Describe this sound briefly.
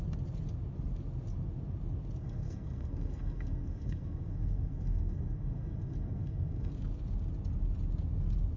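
Moving road vehicle running along a paved road: a steady low engine and road noise.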